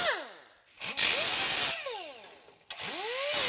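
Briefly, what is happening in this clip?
Small handheld power tool running at full speed on a steel shift-linkage rod, cutting it to length at the marked spot.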